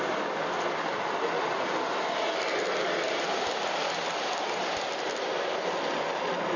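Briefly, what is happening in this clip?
O gauge model Amtrak Acela Express train rolling along three-rail track, its wheels making a steady rumble.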